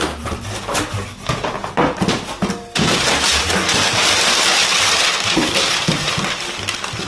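Cardboard box flaps knocking and scraping as the box is opened. About two and a half seconds in, brown kraft packing paper starts to rustle and crinkle loudly as it is pulled out of the box.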